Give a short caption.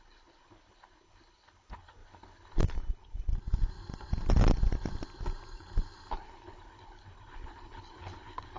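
Mountain bike riding a rough dirt trail, heard through the action camera's microphone: a low rumble of wind and trail vibration with rattling and sharp knocks from bumps.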